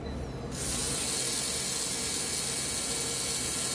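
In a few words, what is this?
3D pen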